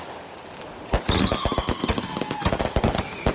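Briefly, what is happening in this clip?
Consumer aerial fireworks in a rapid finale barrage: many loud bangs and crackles of bursting shells in quick succession, nearly without pause. A few falling high-pitched tones sound above the bangs.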